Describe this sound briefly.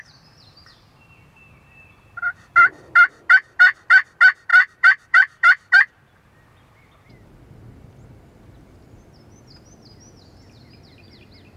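Turkey yelping.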